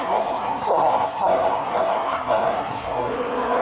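Footsteps on a hard tiled floor, soft and even at about two steps a second.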